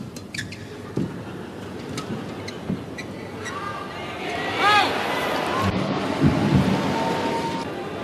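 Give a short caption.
Badminton match sound: irregular sharp strikes of rackets on the shuttlecock and shoes squeaking and thudding on the court.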